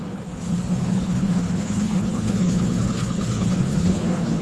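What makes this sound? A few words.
car engine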